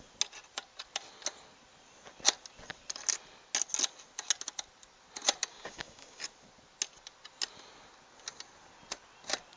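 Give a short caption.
Crescent wrench clicking and clinking against the metal clamp nuts and bracket of a rooftop antenna mount as the clamps are loosened. It is an irregular run of sharp metallic clicks.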